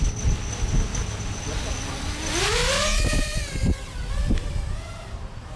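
FPV racing quadcopter's brushless motors idling with a steady high whine, then throttled up hard: the whine rises in pitch with a loud rush of prop wash as the quad lifts off and climbs away, loudest about two and a half seconds in. A few low thumps of prop wash buffeting the microphone follow as the sound fades.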